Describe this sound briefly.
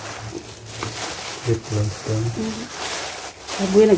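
A plastic bag worn over the hand crinkling and rustling in quick, irregular crackles as it squeezes and mixes grated cassava and coconut in a plastic bowl. Brief voices come in a few times in the background.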